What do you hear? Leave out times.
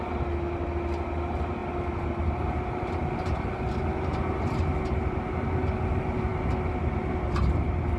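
A vehicle driving slowly along a rocky dirt track.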